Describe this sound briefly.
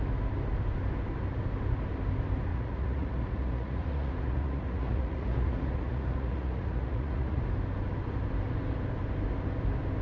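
A car driving, heard from inside the cabin: steady engine and tyre noise on a wet road, mostly low rumble with a faint steady hum.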